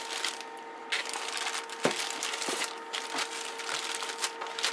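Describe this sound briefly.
Styrofoam packing and plastic wrap being handled as a CB radio is unpacked.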